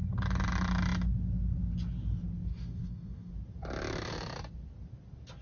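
Tombow Dual Brush Pen's brush tip drawn across paper: two faint scratchy pen strokes, about half a second in and again about three and a half seconds in, each under a second long.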